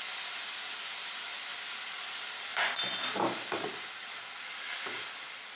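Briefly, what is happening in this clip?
Fried noodles sizzling in a hot pan.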